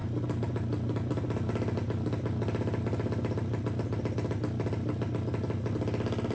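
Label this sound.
motorcycle engine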